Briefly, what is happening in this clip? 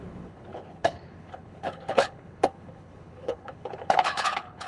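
Hard plastic parts of a camping lantern being handled and fitted together: a string of light clicks and clatters.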